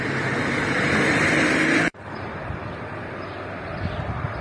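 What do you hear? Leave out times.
Street traffic noise.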